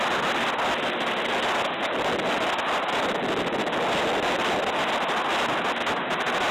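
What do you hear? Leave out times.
Jet ski running under way across open water, its steady engine hum under loud, steady wind noise on the microphone.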